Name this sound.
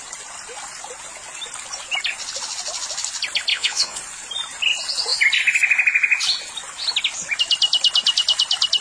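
bird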